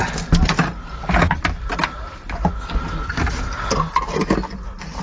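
Plastic water jug and bottles being handled, giving a run of crinkling clicks and knocks.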